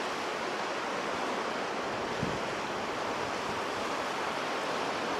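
Small ocean waves breaking and washing up a sandy beach, a steady hiss of surf. A brief low thump about halfway through.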